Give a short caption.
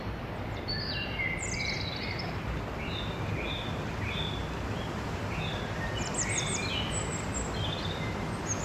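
Mountain stream rushing steadily over rocks and small cascades, with small birds chirping and twittering throughout.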